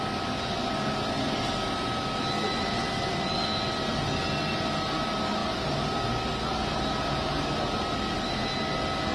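Steady droning hum with a few constant whining tones running through it, unchanging in level.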